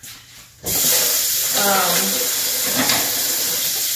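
A steady hiss that starts abruptly about a second in, after near silence, with a woman's voice faintly heard about two seconds in.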